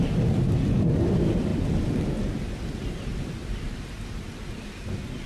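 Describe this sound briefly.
A roll of thunder.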